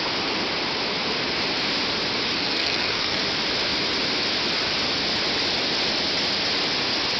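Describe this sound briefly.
Whitewater of a mountain river in spring snowmelt flood rushing through rapids: a loud, steady rush that sounds like a freight train.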